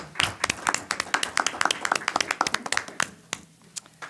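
A small group of people clapping, individual claps clearly separate rather than a dense crowd roar, thinning out and stopping about three and a half seconds in.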